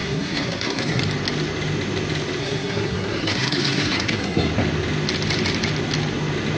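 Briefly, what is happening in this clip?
Industrial single-needle sewing machine stitching through woven fabric strips in several short runs, with a steady motor hum between them.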